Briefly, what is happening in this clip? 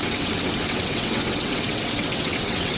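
Chicken strips sizzling in butter oil in an aluminium sauté pan over a gas burner: a steady hiss, with a low steady hum underneath.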